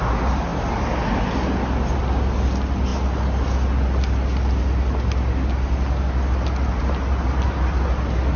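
Street traffic: a steady low rumble of cars and other vehicles on a busy city road, swelling near the start as one passes, with a few faint clicks.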